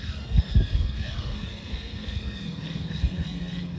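Outdoor background sound: a steady low hum that drops slightly in pitch a little past halfway, with low rumbling thuds and faint high chirps.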